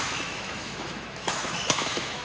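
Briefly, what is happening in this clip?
Badminton rally.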